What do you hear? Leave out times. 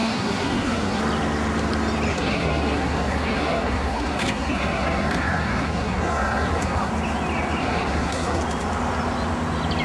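Steady rushing of a river in flood, with small birds chirping and singing over it.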